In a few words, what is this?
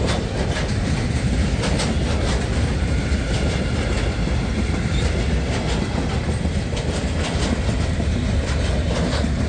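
freight train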